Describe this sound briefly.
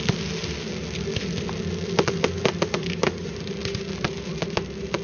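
Fireworks display.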